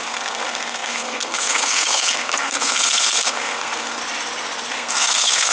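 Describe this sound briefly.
Cleaner being rubbed onto a small brass plate, the tender deck of a brass model locomotive, to lift tarnish.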